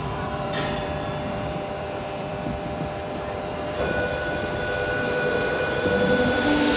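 Sydney Trains Tangara electric train standing at an underground platform with its equipment humming. There is a click about half a second in, and a steady high tone sounds as the doors slide open about three and a half seconds in. A hiss of air builds near the end.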